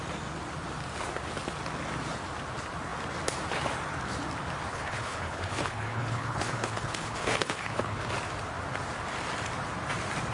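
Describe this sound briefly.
Footsteps walking through dry leaf litter on a forest floor: irregular short crunches and rustles over a steady background hiss.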